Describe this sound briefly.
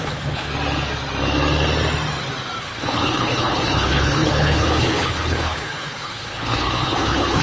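Caterpillar D6R XL bulldozer's diesel engine working under load, its pitch and power rising and falling as the throttle is worked, with a high whine that climbs and falls over it. The engine note drops off briefly several times.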